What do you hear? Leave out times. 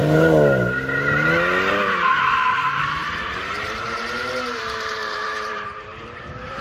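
Widebody BMW coupe drifting: the engine revs rise and fall over and over while the rear tyres squeal continuously in long wavering screeches as they are burned off.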